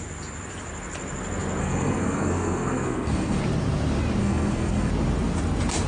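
Shallow water sloshing and rumbling as a man wades and gropes by hand in a flooded rock crevice. A steady high-pitched whine cuts off suddenly about two and a half seconds in, and a sharp click comes near the end.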